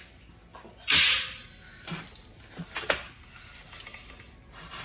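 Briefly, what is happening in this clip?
A few scattered clicks and knocks of metal parts being handled as a dirt bike's front wheel is fitted between the fork legs and its axle put in place.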